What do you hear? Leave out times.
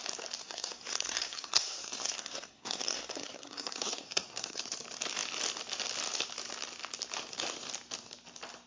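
Thin clear plastic bag crinkling as a camera strap is unwrapped from it.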